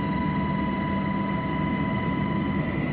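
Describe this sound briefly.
Steady engine drone and hiss, as heard aboard the aircraft doing the filming, with a constant high whine over it.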